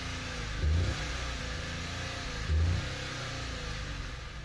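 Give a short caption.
A 2007 Buick Lucerne's engine is held at high revs while being run to destruction.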